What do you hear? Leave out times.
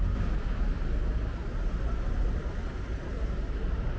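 Steady low rumble and noise of a moving vehicle, with no distinct events.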